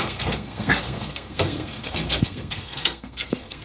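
Puppies moving about in a straw-bedded pen: irregular rustling, scratching and small knocks, close to the microphone.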